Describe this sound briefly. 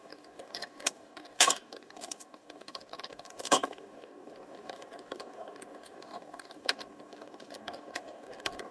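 Irregular small clicks and light metallic taps as a replacement resistor's wire leads are handled and bent into the solder lugs of a vintage Heathkit MM-1 voltmeter.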